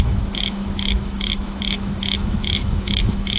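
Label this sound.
frog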